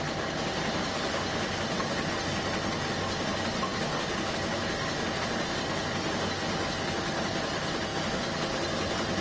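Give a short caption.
Werkspoor 2100 hp four-stroke marine diesel engine running steadily at close range.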